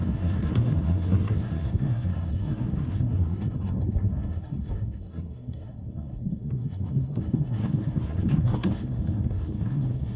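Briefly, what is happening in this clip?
Car moving at low speed, heard from inside the cabin.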